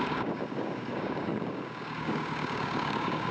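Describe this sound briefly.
Massey Ferguson 265 tractor's diesel engine running steadily at low speed as the tractor is driven around.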